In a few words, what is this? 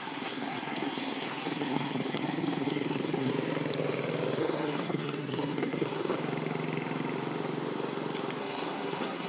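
vehicle engine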